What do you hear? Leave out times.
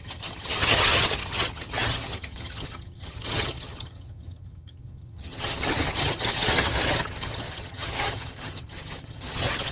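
Thin tissue paper of a sky lantern rustling and crinkling as it is handled, in irregular bursts with short quieter gaps, while its wire is twisted around a woven tiki torch canister.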